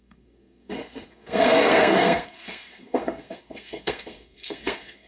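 Movement and handling noise: rubbing and soft irregular knocks, with one loud rushing whoosh lasting about a second, about one and a half seconds in.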